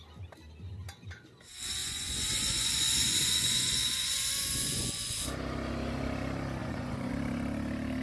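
A zipline trolley runs along its steel cable, starting about one and a half seconds in: a loud hiss with faint rising whines that lasts about three and a half seconds. It is followed by a quad bike's small engine running with a steady low hum.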